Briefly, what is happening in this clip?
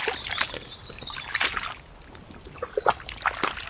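Rubber wellington boots tramping through wet mud and shallow muddy puddles.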